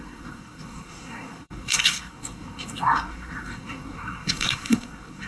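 Sharp taps on a clear cup held upside down, knocking it to loosen a moulded block of pomegranate seeds from the mould: two taps about one and a half seconds in, then a quick run of three or four near the end, the last of them the loudest.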